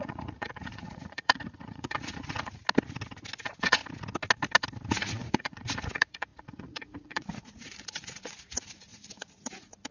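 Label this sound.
hand tools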